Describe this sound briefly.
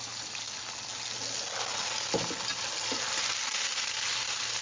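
Raw chicken pieces hitting hot oil and fried onions in a metal kadai, sizzling in a loud, steady hiss as they start to fry. A spatula clinks against the pan a few times as the chicken is stirred.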